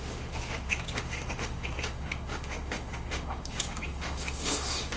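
Close-up chewing of a mouthful of chewy jjolmyeon noodles: a run of irregular wet smacks and mouth clicks.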